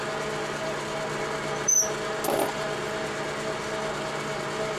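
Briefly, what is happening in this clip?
1955 Logan 11x36 metal lathe running with a steady hum while an inside chamfer tool in its collet cuts the mouths of .308 Winchester brass cases.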